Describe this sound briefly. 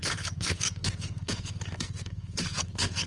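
Metal digging blade scraping and chipping into a dry, crumbly clay bank, with irregular sharp scrapes and knocks and loosened clods crumbling down.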